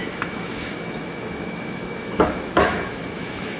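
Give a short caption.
A few short, sharp knocks and clinks of a ceramic plate on a tabletop as a banana is pushed around and dropped onto it.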